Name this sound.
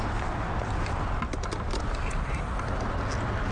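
camera lens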